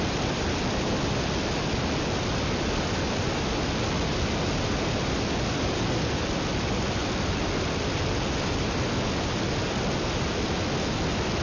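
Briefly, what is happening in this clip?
Loud, steady rush of wind and engine noise from an Aeronca 11AC Chief in flight, picked up by a camera mounted outside the fuselage. It is an even hiss with no distinct engine beat.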